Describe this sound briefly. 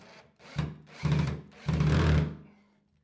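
Cordless drill-driver running in a series of short bursts, driving a screw through the plastic base of a ceiling light fitting into the joist.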